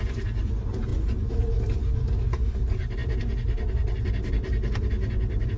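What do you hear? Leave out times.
A mother dog panting steadily beside her newborn puppies, over a constant low rumble.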